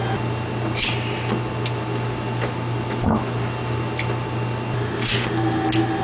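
A handful of sharp clicks at irregular intervals, a second or two apart, one of them a duller knock, over a steady low hum.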